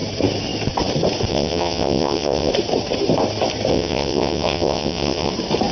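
Horses' hooves clip-clopping on a street: a quick, irregular run of many hoof strikes, as of several horses walking and trotting together.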